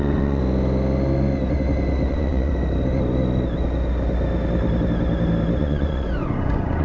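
Triumph Daytona 675's three-cylinder engine running steadily under way on a motorbike. About six and a half seconds in, the revs drop sharply and then climb back up.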